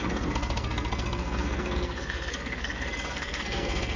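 Tractor diesel engine running steadily with an even low throb, a little quieter from about two seconds in.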